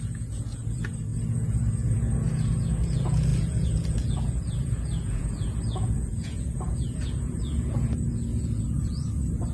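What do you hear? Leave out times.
Small birds chirping in quick, repeated downward-sliding calls over a steady low rumble.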